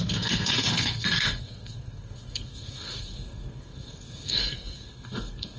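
Small clicks and taps of painting supplies being handled on the desk, a quick flurry in the first second and a half, then faint with a soft tap or two.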